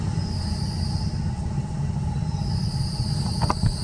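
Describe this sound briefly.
Steady low rumble of motor traffic.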